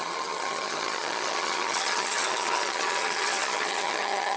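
Vintage Milan "Ventotto" tram running along street rails: steel wheels rumbling on the track, with a thin metallic whine and squeal. It grows louder as the tram draws close and passes.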